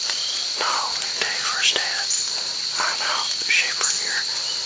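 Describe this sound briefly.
Steady high-pitched trilling of crickets, with scattered short, soft sounds over it.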